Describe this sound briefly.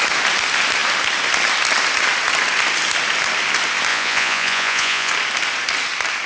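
An audience applauding, a dense and steady clapping.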